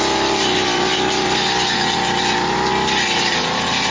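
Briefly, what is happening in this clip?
Backpack two-stroke brush cutter running under load while cutting undergrowth. A rapid, irregular stream of sharp clicks and clinks comes from the spinning cutting head striking stems and debris.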